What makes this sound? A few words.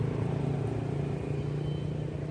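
vehicle engine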